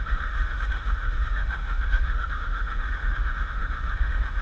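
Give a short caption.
Outboard motor running steadily at trolling speed, with wind rumbling on the microphone.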